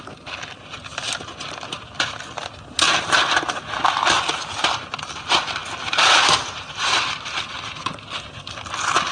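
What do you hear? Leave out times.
Close handling noises of a cardboard macaroni-and-cheese box being gripped and worked open at a stove: a string of sharp clicks, knocks, scrapes and crackles.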